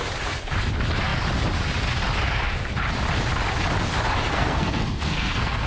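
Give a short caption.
Wind buffeting the microphone of a point-of-view camera on a skier moving fast downhill, with skis sliding over soft snow, a steady rushing noise with a heavy low rumble.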